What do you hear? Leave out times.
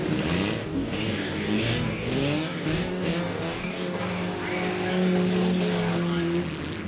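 Several old stripped-down race cars' engines running hard together as they race around a muddy dirt track, the engine notes rising and falling as the cars accelerate, lift and pass.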